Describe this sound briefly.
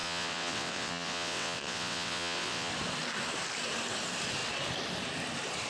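Fast-flowing water rushing and churning around the hull of a 1/6-scale model barge, a steady splashing rush.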